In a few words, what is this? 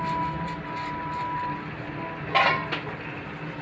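spoon and pot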